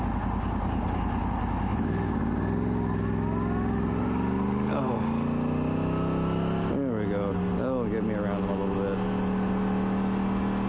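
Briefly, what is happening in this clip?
Sport motorcycle engine pulling away from slow traffic.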